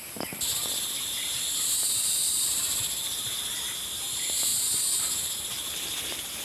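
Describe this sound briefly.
Insects calling in chorus: a steady high-pitched whine.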